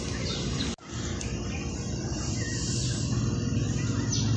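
Steady outdoor background noise with a few faint high chirps. The sound cuts out for an instant about a second in.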